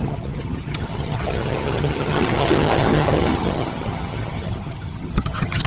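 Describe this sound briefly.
Small waves washing and lapping over shoreline rocks, a steady wash that swells and eases.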